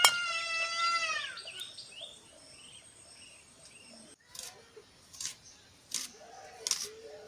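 A drawn-out animal call, rising and then falling in pitch, lasting about a second and a half. After a pause come sharp clicks about once a second as snail shells are cracked against a cutting blade, with a fainter, lower call near the end.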